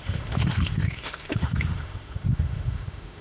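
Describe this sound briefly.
Hands sloshing and squelching through shallow muddy water and mud in several irregular bursts, with a few sharper splashes.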